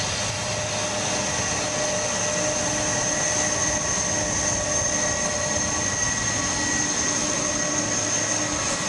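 Boeing 747-400's four jet engines running steadily at taxi power as the airliner rolls slowly past, a loud even rush of jet noise with a high-pitched whine.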